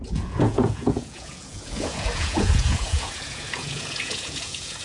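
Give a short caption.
Freshwater hose spraying into the open powerhead of a small outboard motor, water splashing off it, rinsing out sand the motor took in when the dinghy capsized in the surf.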